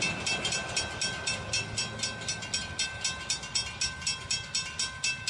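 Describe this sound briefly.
Railroad grade crossing warning bells ringing in rapid, even strokes as the gates lower, warning of an approaching train.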